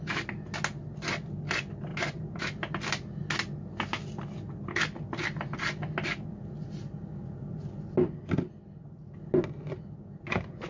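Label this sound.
spice grinder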